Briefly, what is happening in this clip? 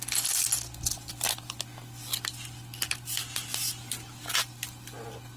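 Small plastic Mega Construx building pieces poured out of a thin plastic bag onto a cutting mat.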